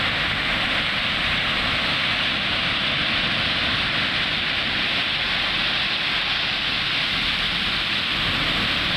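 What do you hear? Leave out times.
Ocean surf breaking and washing up over sand and rocks: a steady, loud hiss of foam and churning water with no letup.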